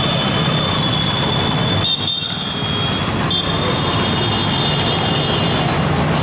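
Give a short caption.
Street traffic noise from passing motorcycles and cars on a wet road.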